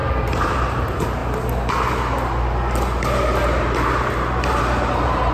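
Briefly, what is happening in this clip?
Scattered sharp clicks, about eight, irregularly spaced over a steady background of distant chatter in a large hall.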